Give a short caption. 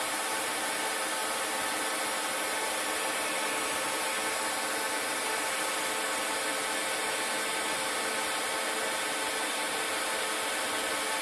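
CNC lathe running and turning a metal part: a steady machine noise of high hiss with several steady whining tones from the spindle and cutting.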